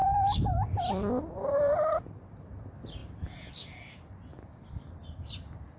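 Hens complaining: a run of four or five drawn-out, wavering calls in quick succession, the last ones swooping down and then up in pitch, for about two seconds, after which the flock goes quiet apart from a few faint soft peeps.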